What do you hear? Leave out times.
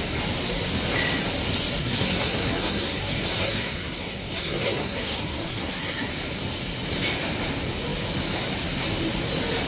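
Babaranjang coal train's open-top coal wagons rolling past at close range: a steady rumble of steel wheels on rail, with irregular clatter as the wheels cross rail joints and a few brief, faint wheel squeals.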